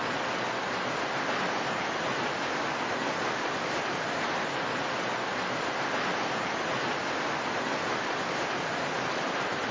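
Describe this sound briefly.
Rain falling steadily: an even, unbroken hiss with no single drops or other events standing out.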